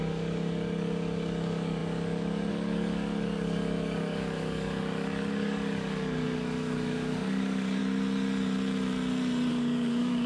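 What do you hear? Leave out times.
Diesel pickup truck engines held at high revs while pulling a weighted sled, a steady heavy drone.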